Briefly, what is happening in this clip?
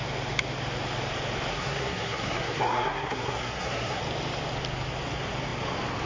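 Motorcycle engine running steadily as it wades through street floodwater, under a constant rush of water spraying off the front wheel.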